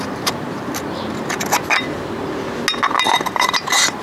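Light metallic clicks and clinks as a piston ring is fitted into a Honda SH 125i scooter cylinder bore and squared up with the piston to check its end gap. Single clicks come first, then a quick run of clinks about three seconds in.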